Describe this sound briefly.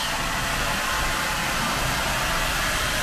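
Steam locomotive moving slowly at close range, its open cylinder cocks hissing steam steadily.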